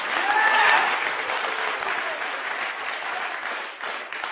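Audience applauding: dense clapping that slowly dies down, with a few faint cheers about a second in.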